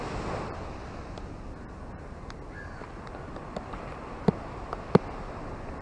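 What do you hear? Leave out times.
Small surf breaking and washing up a sandy beach, with steady wind on the microphone.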